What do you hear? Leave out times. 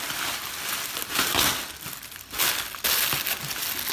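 Crinkling and crackling of a Blizzard Blanket's reflective film being wrapped and pressed around a body, with sharp crackles.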